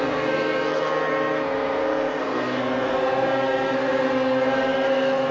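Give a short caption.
Several ships' horns sounding at once in long, steady, overlapping blasts at different pitches.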